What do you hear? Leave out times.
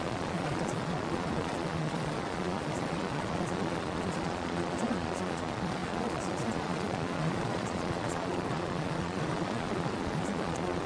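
Steady rain sound with scattered faint high ticks of drops.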